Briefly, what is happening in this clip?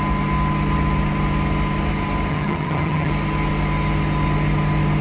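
Steady diesel engine hum from idling city buses and an approaching commuter train.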